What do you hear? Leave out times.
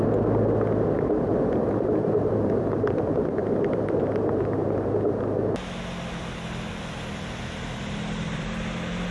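Heavy rain on a flooded street, with many sharp ticks of drops.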